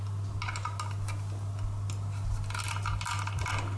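Small bit screwdriver turning screws out of an opened hard disk drive's metal chassis: light, irregular clicking and ticking of the bit in the screw heads, in two bursts, about half a second in and near the end. A steady low hum runs underneath.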